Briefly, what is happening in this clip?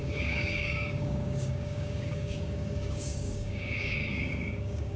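Kittens wrestling on a rag rug, faint soft scuffles over a steady low hum.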